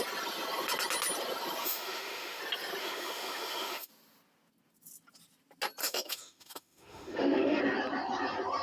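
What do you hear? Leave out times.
Gas torch hissing while heating forged steel.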